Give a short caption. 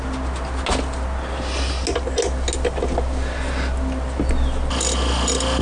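Scattered clicks and knocks of hoses, fittings and tools being handled in a personal watercraft's engine compartment.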